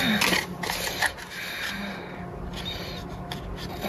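Scissors snipping through patterned paper: a few short, sharp clicks, the loudest about half a second in, with faint rustling of the paper between.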